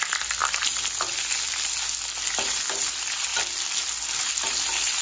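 Sliced onions sizzling in hot oil in a kadai, stirred with a wooden spatula that scrapes against the pan again and again over the steady sizzle.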